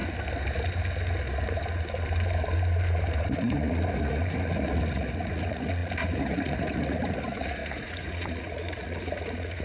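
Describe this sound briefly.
Muffled underwater sound heard through a camera housing.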